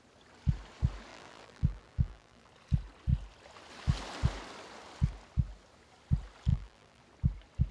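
Deep heartbeat sound, a slow steady double thump (lub-dub) a little under once a second, over calm ocean waves softly washing in and fading every few seconds.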